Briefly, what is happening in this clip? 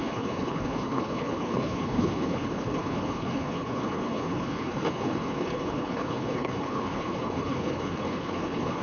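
Steady hum and hiss of a car's engine and road noise heard inside the cabin.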